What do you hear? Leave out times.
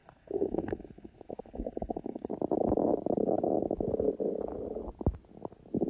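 An empty stomach growling and gurgling from hunger, in several irregular bouts with small pops and clicks between them.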